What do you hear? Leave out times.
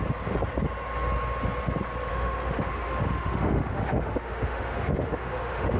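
Tractor engine running steadily with the hydraulic drive of a ditching implement, a thin steady whine over a low rumble, and wind buffeting the microphone in irregular knocks.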